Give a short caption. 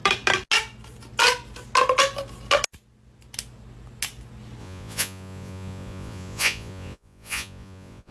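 Plastic fidget toys handled: ridged pop tubes stretched and squeezed, their folds popping with quick clicks and snaps, along with squishy balls being squeezed. The clicks come in bunches broken by a few short silent gaps.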